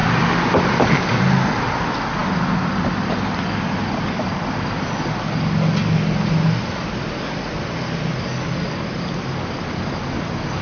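The freight cars of an empty Norfolk Southern garbage train roll along the track, making a steady rumble of wheels on rail with a low hum. The sound eases a little in the middle and swells again near the end.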